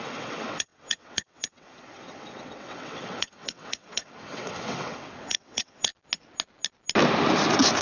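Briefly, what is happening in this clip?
Metal chisel tapping on rock in three quick clusters of sharp clicks, four or five strikes each.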